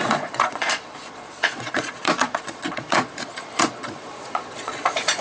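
Plastic ejector latches on the RAM slots of a 2008 Mac Pro's memory riser card being flicked open one after another: a series of sharp, irregularly spaced clicks, the loudest between about one and a half and three and a half seconds in.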